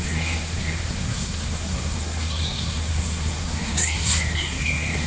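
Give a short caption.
A steady low hum runs throughout, with short chirping calls, like small birds, coming now and then.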